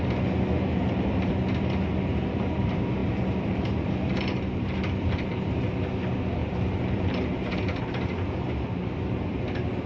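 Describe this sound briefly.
Heard inside a moving city bus: steady running and road noise, with the cabin's fittings rattling and clicking now and then.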